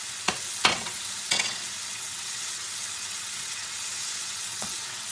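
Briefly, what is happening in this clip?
Raw chicken pieces sizzling in hot oil in a metal frying pan, being fried until they change colour. A steady hiss.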